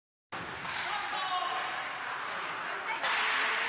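Ice hockey game heard in an ice arena: voices calling and shouting over a steady wash of rink noise. The sound cuts out completely for a moment just after the start, and the noise grows louder about three seconds in.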